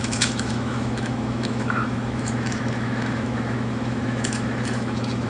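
Potato chips crunched and chewed by mouth: a few sharp crackling bites near the start and again past the middle, over a steady low hum.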